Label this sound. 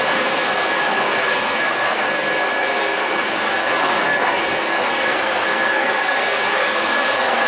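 tram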